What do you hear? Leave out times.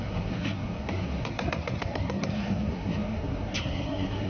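Steady low mechanical hum throughout.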